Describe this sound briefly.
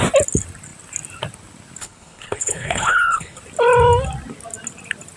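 Young kittens mewing faintly, about five short high calls, some falling and some rising in pitch, with a few soft rustles between them.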